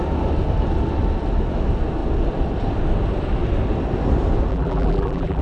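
Steady wind rush and road noise from riding a bicycle at speed, dominated by a low rumble of wind buffeting the microphone.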